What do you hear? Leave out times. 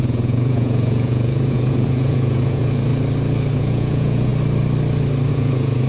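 Honda Rancher 420 ATV's single-cylinder engine running steadily as it is ridden up a dirt trail, a loud, even drone heard from the rider's seat.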